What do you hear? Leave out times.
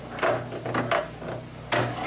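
Hands plugging SATA data and power cables into an SSD inside an open desktop computer case.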